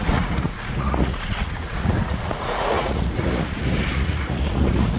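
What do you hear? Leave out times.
Wind rushing over the microphone of a camera carried by a skier in motion, mixed with the hiss and scrape of skis sliding on packed snow.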